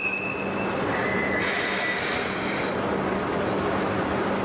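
JR East ED75 electric locomotive rolling slowly, its steel wheels squealing against the rail: a sudden high ringing squeal right at the start fades over about two seconds, a second squeal with a brief hiss comes around one and a half to two and a half seconds in, over a steady low hum from the locomotive.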